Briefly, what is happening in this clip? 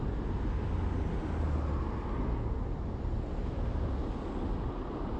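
Ride noise on an Okai ES400A electric scooter: a steady rush of wind on the microphone and tyre rumble over the road surface.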